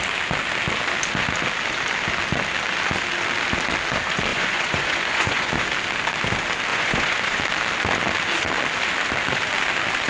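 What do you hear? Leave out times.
Steady rain falling on garden plants, with many separate drops heard hitting the leaves.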